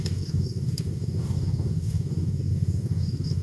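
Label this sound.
insect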